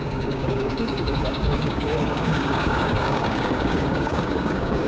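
Live steam model locomotive running on the layout, its exhaust and wheels giving a fast, even ticking beat, with voices alongside.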